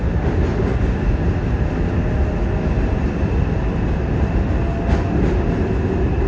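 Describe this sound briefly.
Cabin running sound of a Yokohama Municipal Subway 3000N-type train with Mitsubishi IGBT-VVVF control: a steady wheel-and-track rumble with a faint motor whine as it runs into a station.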